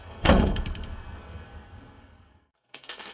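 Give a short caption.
A door slammed shut.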